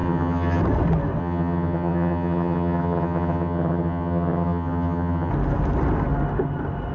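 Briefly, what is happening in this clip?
Inside a moving city bus: the steady drone of the bus's engine and road noise, with a held whining tone.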